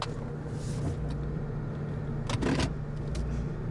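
Steady low rumble of a running car heard from inside the cabin. There is a short click just after the start and a brief noise about two and a half seconds in.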